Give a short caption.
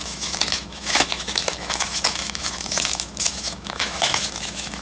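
Hands crinkling a thin plastic wrapper and unfolding a folded paper leaflet from a gacha capsule toy.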